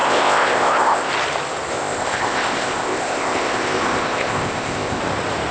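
Small waves washing onto a beach: one wash swells in the first second, then a steady, soft surf.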